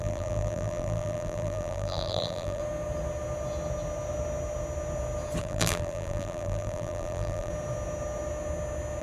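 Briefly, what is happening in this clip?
Inside a locomotive cab during a slow shunting move.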